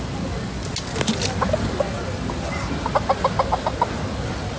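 Rooster clucking: a quick run of about eight short clucks about two and a half seconds in. A single sharp click sounds about half a second in.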